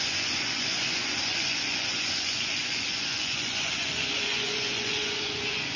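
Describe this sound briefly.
A van fully engulfed in flames, the fire burning with a steady, loud rushing hiss.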